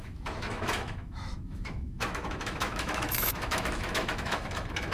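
Horror-film sound of a camera glitching: a steady low rumble with scattered crackles and clicks, which about two seconds in turns to dense hissing static with a brief high whine.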